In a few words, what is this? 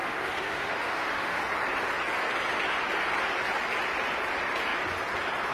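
applause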